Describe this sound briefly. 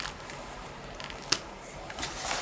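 Pen scratching across notebook paper in bursts of writing.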